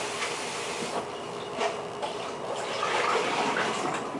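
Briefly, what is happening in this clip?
Steady hiss of running water.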